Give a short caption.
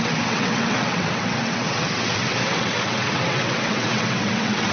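Demolition derby cars' engines, several at once, running and revving up and down continuously.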